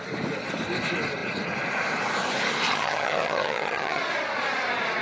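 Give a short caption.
Turbine engine of a radio-controlled model jet running at high power as the model flies low past and overhead.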